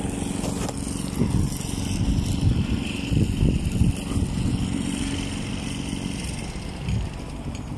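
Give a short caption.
Outdoor wind rumbling irregularly on the camera microphone.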